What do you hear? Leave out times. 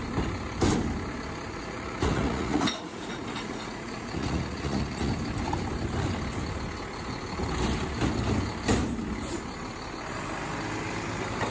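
Automated side-loader garbage truck working a recycling pickup.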